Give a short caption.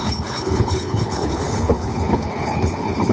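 Low-floor articulated trams passing close.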